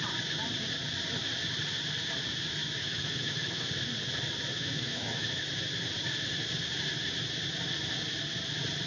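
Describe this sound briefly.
Steady high-pitched chorus of insects, unchanging throughout.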